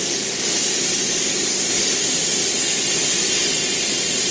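Airbrush spraying a velvet finish of sprayed chocolate onto bonbons: a steady hiss of compressed air with a lower hum beneath.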